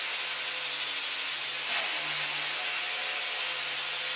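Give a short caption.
Angle grinder grinding a tool-steel axe drift clamped in a vise, the disc running hard against the steel with a few brief dips where it eases off.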